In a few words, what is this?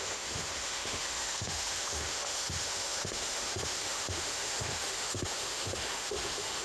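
footsteps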